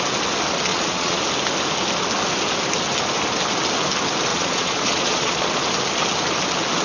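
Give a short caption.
Heavy rain falling steadily: an even hiss flecked with the fine patter of individual drops.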